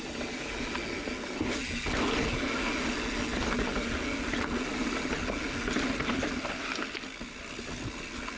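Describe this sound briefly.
Mountain bike riding along a trail on new tires.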